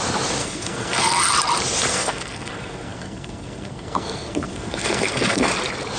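Lake water around a small boat, with splashing as a large hooked pike thrashes at the surface near the end.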